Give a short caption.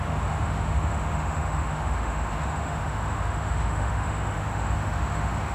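Steady low mechanical hum with a faint, thin high-pitched whine above it.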